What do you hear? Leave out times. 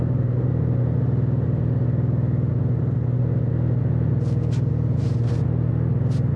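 Sea-Doo personal watercraft engine running steadily.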